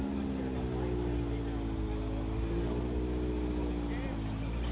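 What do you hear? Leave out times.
Off-road race vehicle engines idling and revving as the cars move past, with a person talking loudly over them for much of the time.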